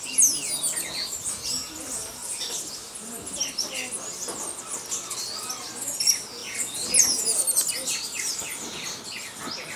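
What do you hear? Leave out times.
Many small birds calling at once: a steady stream of short, high chirps and whistles.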